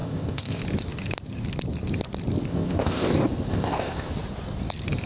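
Wet spray paint on a canvas catching fire, with a brief hissing whoosh about two and a half seconds in. Scattered sharp clicks and knocks sound over a steady low rumble.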